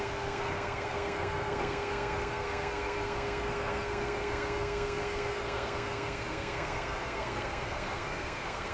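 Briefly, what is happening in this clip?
Seibu 2000 series electric commuter train running on the line.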